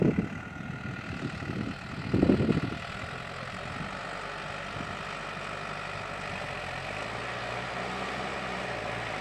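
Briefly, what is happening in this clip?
Diesel farm tractor engine running steadily under load as it tows a stuck car out of soft beach sand.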